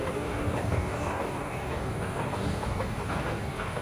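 Tobu Isesaki Line electric train running along the track. A steady rumble carries a short humming tone near the start and a run of quick clicks from the wheels over the rails in the second half.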